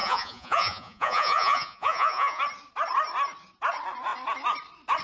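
Chihuahua barking in a rapid, continuing string of high, yappy barks.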